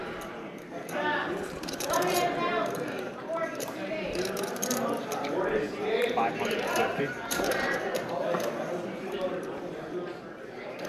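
Low background conversation among players at a poker table, with a few sharp clicks of clay poker chips being handled.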